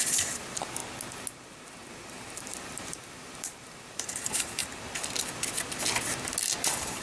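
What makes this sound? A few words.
plastic bricks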